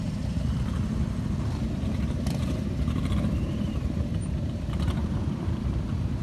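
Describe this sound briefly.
A column of motorcycles, touring bikes and cruisers, riding slowly past one after another, their engines running in a steady low drone with scattered short clicks and pops.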